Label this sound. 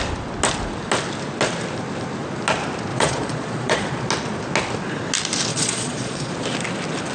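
branches snapping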